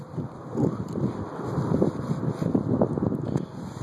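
Wind buffeting the microphone outdoors, a low, uneven rumble that swells and drops irregularly.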